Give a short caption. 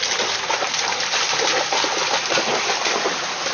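Twigs and leafy branches rustling and crackling close by in many small, irregular snaps, over the steady rush of a shallow stream.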